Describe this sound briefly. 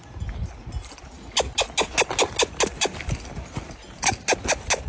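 A horse handler's sharp tongue clicks, given in quick runs of several clicks at a time with pauses between, to urge a young filly to walk on.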